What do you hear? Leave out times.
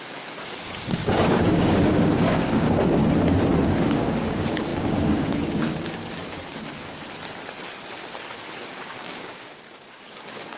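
Steady rain with two rolls of thunder.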